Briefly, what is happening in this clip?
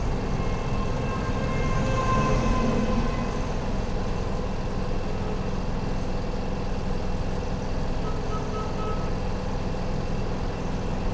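Steady background noise of road traffic.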